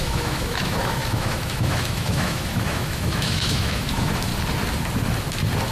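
Hoofbeats of a loping horse on soft arena dirt: dull low thuds in an uneven, rolling rhythm.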